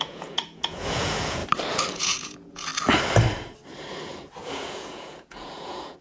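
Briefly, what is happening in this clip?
Heavy, effortful breathing and straining from someone squeezing boiled potato through a hand potato ricer.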